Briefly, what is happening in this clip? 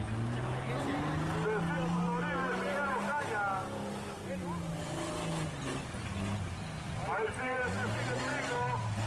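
Off-road 4x4 engines revving hard in deep mud, the pitch climbing and dropping again and again as the drivers work the throttle to push through the mud pit.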